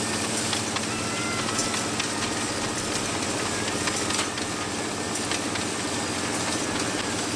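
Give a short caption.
Massey-Harris No. 21 self-propelled combine at work cutting and threshing a cereal crop: its engine and threshing machinery run steadily with a constant low hum.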